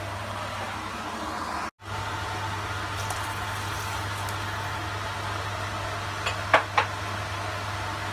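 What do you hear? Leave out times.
Steady low hum of kitchen background noise.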